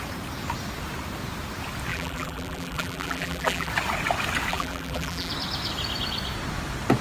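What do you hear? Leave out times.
Water sloshing and splashing around a kayak as a hooked catfish is fought and reeled in, with scattered clicks.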